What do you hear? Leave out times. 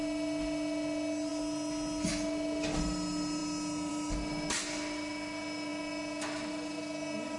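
Harsle CNC hydraulic press brake running with a steady machine hum, with a few sharp clicks spread through it.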